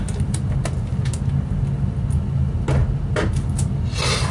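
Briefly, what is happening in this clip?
Handling of a plastic-backed pen display and its metal stand.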